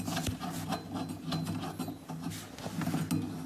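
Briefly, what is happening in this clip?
Irregular small clicks and rubbing from hands working at the central bolt of a washing-machine drum's metal spider.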